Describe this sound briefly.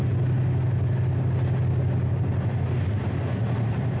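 Steady low rumble of the 22538 Kushinagar Superfast Express running at speed, heard from inside a passenger coach: wheels on rails and the coach's running noise.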